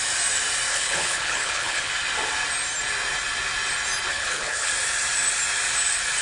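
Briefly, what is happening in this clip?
Dental instruments running in a patient's mouth: a steady hiss of air and suction, with a faint high whine over it.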